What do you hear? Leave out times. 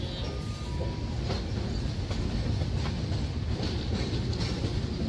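Passenger express train's coaches rolling over the track, heard from the open doorway: a steady rumble under irregular clicks of wheels over rail joints and points.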